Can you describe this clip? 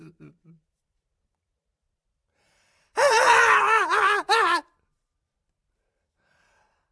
Male screaming close to the mic
Own personal scream I did for my movie Rain Machine
It's magical to add secretly your own voice to an actor
scream, pain, fall, falling, screak, yell, squeal, fear, torment, agony